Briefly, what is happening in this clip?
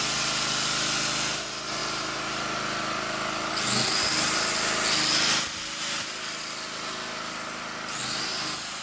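A portable 3000 W generator's small petrol engine running steadily.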